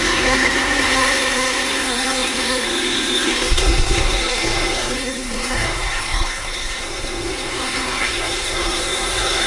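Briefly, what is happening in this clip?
Electric-converted 1:7-scale Bell 230 RC model helicopter, running on a 12S LiPo, flying in close and coming down to land. Its motor and rotors make a steady whine in several pitches that grows louder as it nears, with a rushing noise as it comes close.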